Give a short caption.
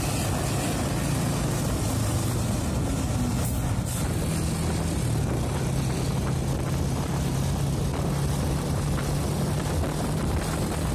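Steady engine and road noise of vehicles on the move behind a Mercedes-Benz intercity bus.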